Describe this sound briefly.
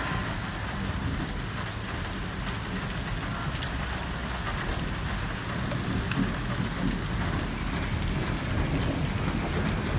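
Steady rain falling on pavement under a low, continuous rumble of thunder.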